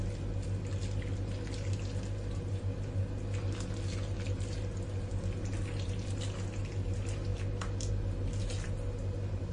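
Thin tomato-paste sauce pouring from a glass jug into a glass baking dish of meatballs and potatoes, a faint trickle and splash of liquid with a few small ticks. A steady low hum runs underneath.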